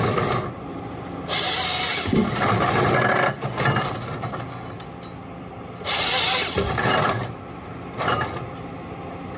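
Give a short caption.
John Deere 1270G harvester working a stem.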